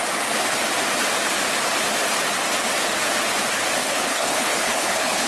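Small rocky stream rushing and splashing over a low cascade close by, a steady, loud hiss of running water.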